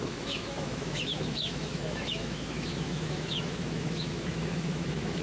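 Small bird chirping: short high chirps that drop in pitch, repeated irregularly about once a second, over a low steady hum.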